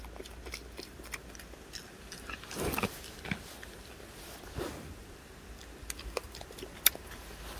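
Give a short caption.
Bongo antelope biting and chewing a piece of carrot.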